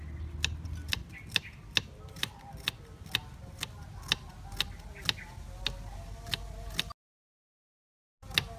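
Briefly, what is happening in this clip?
Kitchen knife chopping on a wooden cutting board.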